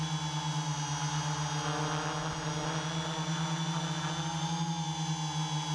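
Multirotor drone's electric motors and propellers whining steadily, heard close up through the camera carried on the drone, with small shifts in pitch.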